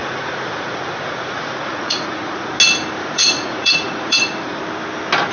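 Hand hammer striking a spanner to tighten the disc clamp plate nut on a Mitsubishi Selfjector fuel oil purifier bowl, compressing the disc stack. A light tap comes first, then four sharp ringing metal-on-metal blows about two a second, then a weaker blow about a second later.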